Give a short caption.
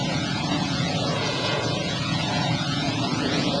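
Diesel engine of a Case backhoe loader, bogged down in wet sand, running steadily, with people's voices talking over it.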